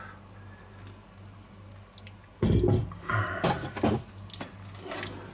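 Potato stew simmering in an open cast-iron Dutch oven, faint bubbling over a steady low hum. A few thumps and clatters come about two and a half and three and a half seconds in.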